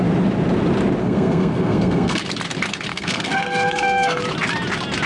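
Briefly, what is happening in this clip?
Passenger aircraft cabin noise: a steady low drone with a murmur of voices.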